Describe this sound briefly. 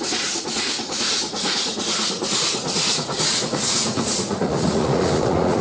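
Double-headed steam locomotives, an LMS Black Five 4-6-0 leading a Bulleid Battle of Britain light pacific, working hard.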